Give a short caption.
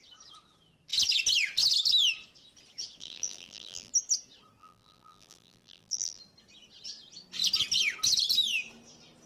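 Black-throated saltator (Saltatricula atricollis) singing.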